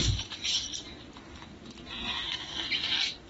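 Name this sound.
ice cream scoop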